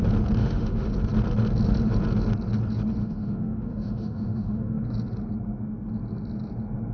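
A car driving on a snow-covered road, heard from inside the cabin: a steady low drone of engine and tyre noise on Continental ExtremeContact DWS06 all-season tyres. About a third of the way in, the hiss abruptly drops away and the running noise becomes quieter.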